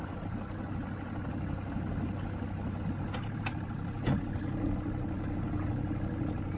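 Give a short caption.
Boat's outboard motor running steadily, a constant hum.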